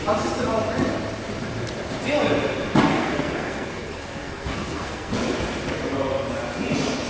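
Indistinct voices and grappling noise echoing in a large hall, with one sharp thud about two and a half seconds in as a standing pair of grapplers goes down onto the mat.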